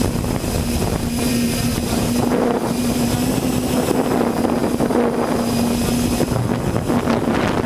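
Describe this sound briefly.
Multirotor drone's electric motors and propellers humming steadily, recorded on board.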